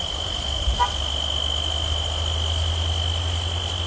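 Late-summer insect chorus: one steady high-pitched trill throughout, over a low rumble, with a short chirp about a second in.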